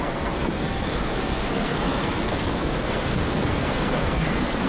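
Rushing whitewater of river rapids churning around a kayak: a steady, unbroken rush of water.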